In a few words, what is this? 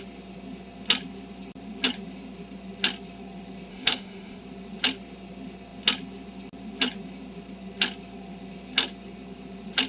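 clock tick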